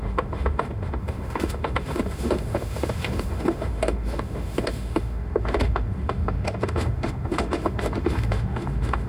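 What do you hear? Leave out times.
Scattered light clicks, taps and scrapes of hands working the air filter housing of a Yamaha YBR 125 motorcycle, over a low steady rumble.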